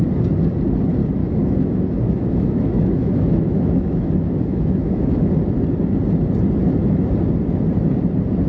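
Cabin noise in an Airbus A321 taxiing: a steady low rumble from the engines and the aircraft rolling along the taxiway.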